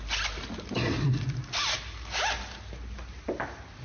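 A watercolour brush scrubbing and mixing paint on a plastic palette, in about five short rasping strokes. There is a heavier bump about a second in.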